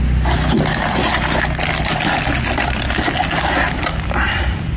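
Cardboard packaging and a plastic bag being handled: scattered small taps, clicks and crinkles over a steady low hum.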